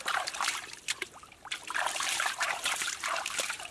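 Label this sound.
fish washing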